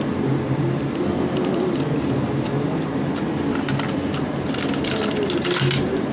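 Hands handling a cardboard cassette box, a cassette and styrofoam packing: scattered light clicks and rustles, with a louder rustling scrape about five and a half seconds in, over a steady low hum.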